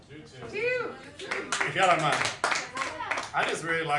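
Audience applauding, with a few voices calling out over the clapping.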